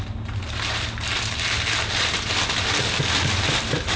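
A thin plastic packaging bag crinkling and rustling as it is handled and pulled open.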